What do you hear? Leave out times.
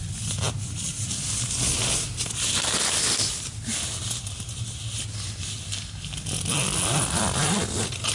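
Zipper of a Marmot CWM down sleeping bag being run along its track in repeated strokes, with rustling of the bag's nylon shell as it is handled.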